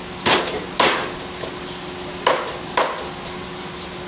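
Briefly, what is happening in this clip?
Chinese cleaver chopping raw chicken on a thick round wooden chopping block.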